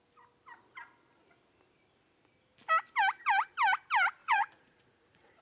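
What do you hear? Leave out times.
Turkeys calling.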